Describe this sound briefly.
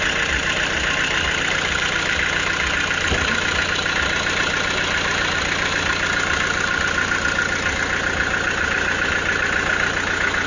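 Sawmill saw and its drive running steadily without cutting, a continuous even drone.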